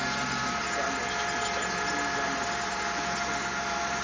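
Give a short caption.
Case IH 1056 XL tractor's six-cylinder diesel engine running steadily under load, heard from inside the cab while it pulls harrows across a field.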